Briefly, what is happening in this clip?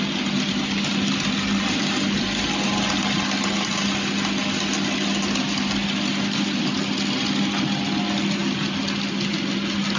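Graham Farish N gauge model diesel locomotives running on the layout's track: a steady motor hum and whir with the light rumble of small wheels on the rails.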